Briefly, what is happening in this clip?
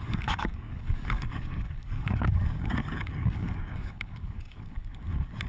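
Skis running through deep powder snow in tight trees: a continuous rough swishing hiss and rumble. Several louder scraping knocks break in.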